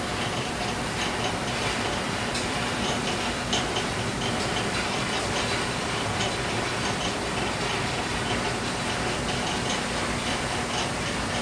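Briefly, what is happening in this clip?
Steady rumble of a container ship under way: a constant engine hum under the rushing of water along the hull.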